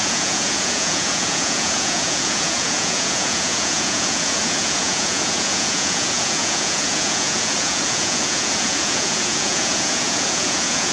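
Waterfall cascading over limestone tiers: a steady, unbroken rush of falling water with a strong hiss.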